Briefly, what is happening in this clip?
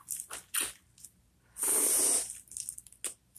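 Close-up eating sounds of a mouth biting and sucking at a whipped-cream-covered cucumber: scattered wet clicks and crunches.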